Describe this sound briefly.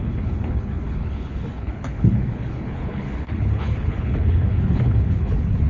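City bus driving, heard from on board: a steady low drive and road rumble with small rattles and knocks.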